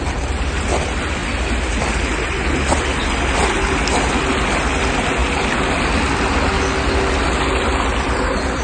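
Small shallow stream running over stones, a steady sound of flowing water.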